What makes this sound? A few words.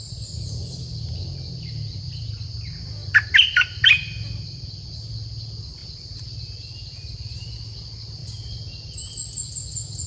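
bulbul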